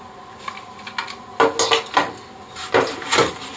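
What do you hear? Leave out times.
Handling noise from unpacking a cordless drill kit: hard plastic battery packs, a charger and tools lifted out of the foam insert of a plastic tool case and set down. The result is irregular clicks, knocks and rubbing, with a few louder knocks.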